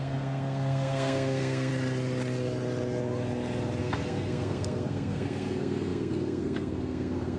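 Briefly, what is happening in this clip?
Car engines running close by with a steady low drone.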